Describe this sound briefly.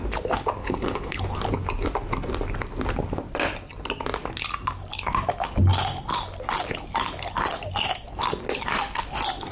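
Close-miked eating sounds of a person biting and chewing chocolate confections.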